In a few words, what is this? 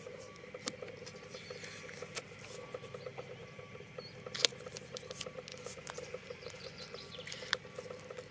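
rope handling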